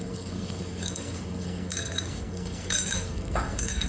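Gloved hands kneading a soft cream filling in a ceramic bowl, with a few light clinks and knocks of the bowl and hands against the dish, over a low steady hum.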